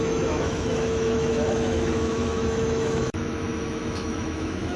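Steady machine hum of lab equipment or ventilation, with a steady mid-pitched tone running through it. The sound drops out for an instant a little over three seconds in and carries on slightly quieter.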